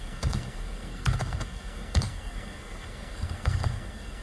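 Typing on a computer keyboard: a string of separate, irregularly spaced key clicks with short pauses between them. The loudest click comes near the end.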